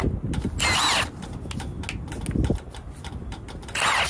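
Milwaukee M18 1/2-inch cordless impact wrench run in two short bursts, about a second in and again near the end, working a torsion bar mounting bolt loose on a semi truck, with light clicks and rattles of the socket and tool being handled between.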